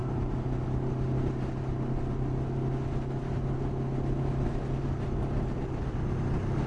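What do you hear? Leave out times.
Inline-four engine of a 1996 Kawasaki Ninja ZX-11 holding a steady note at highway cruising speed, under heavy wind rush.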